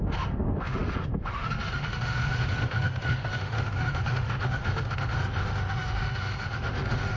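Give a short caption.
Electric anchor windlass running as the anchor goes down.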